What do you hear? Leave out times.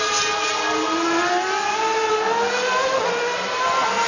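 2013 Formula 1 cars' 2.4-litre naturally aspirated V8 engines at high revs passing by, pitch climbing in steps through upshifts and falling away as cars brake, downshift and pass, with several cars overlapping at times.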